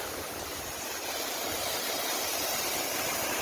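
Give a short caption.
Sea waves breaking and washing over a rocky shore.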